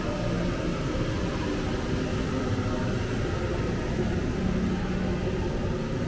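Steady city street ambience in light rain: an even low rumble and hiss with no distinct events.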